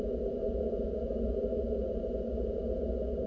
Biliakiemis, Lithuania, dam drone 2
a pair of contact mics and LOM geophone on a fence of the dam